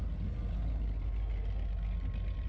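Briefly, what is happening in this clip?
A vehicle engine idling: a steady low rumble, with voices in the background.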